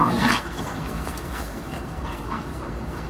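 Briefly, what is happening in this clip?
Vocal noises from a Standard Schnauzer and an English Bulldog wrestling in play.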